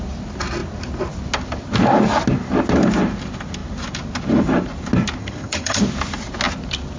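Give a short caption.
Small precision screwdriver driving screws into a PlayStation 4's plastic case: faint scattered clicks and short scrapes of the bit and screws.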